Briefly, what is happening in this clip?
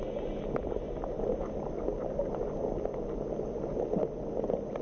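Muffled underwater sound picked up by a GoPro HERO Session held below the surface: a steady wash of water noise with faint scattered clicks.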